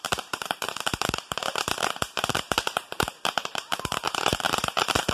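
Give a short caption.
Box-type ground firework hissing softly.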